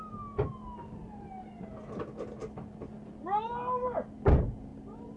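A police siren wail falling away, a sharp bang, then a wavering cry from a voice, followed by a louder sharp bang, over a steady low electrical hum.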